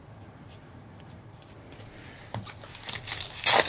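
Foil trading-card pack wrapper crinkling and tearing open by hand in a series of sharp crackles, starting about two and a half seconds in after near silence.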